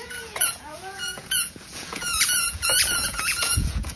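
A squeaky toy ball being chomped repeatedly in an English Springer Spaniel's mouth, making a series of short, high squeaks. There are a couple of low thumps near the end.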